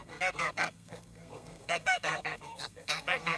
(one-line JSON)
{"title": "Ottignies-Louvain-la-Neuve, Belgique - Starved geese", "date": "2018-08-03 21:15:00", "description": "Because of heat wave, geese are famished. Birds are herbivorous, the grass is completely yellow and burned. A lady is giving grass pellets. It makes birds becoming completely crazy. I specify that a bird is taking a dump on a microphone on 2:50 mn !", "latitude": "50.67", "longitude": "4.61", "altitude": "101", "timezone": "GMT+1"}